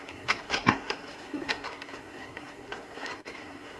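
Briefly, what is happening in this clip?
Scattered light clicks and taps from fitting a replacement fan run capacitor.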